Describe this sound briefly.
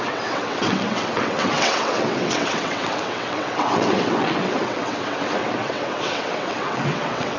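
Bowling ball delivered onto the lane with a knock, rolling.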